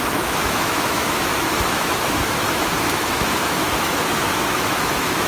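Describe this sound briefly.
Shallow stream rushing over rocks: a steady, even rush of water.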